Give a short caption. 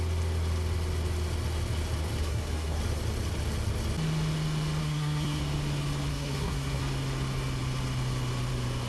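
Honda CB1000R's inline-four engine on the move as the bike slows off the expressway.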